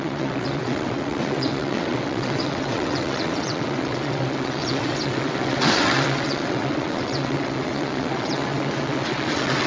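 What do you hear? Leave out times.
A steady low engine hum over a constant noisy background.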